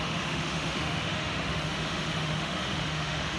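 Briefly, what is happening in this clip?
Jet engines of an Air India airliner running steadily as it taxis in toward the stand.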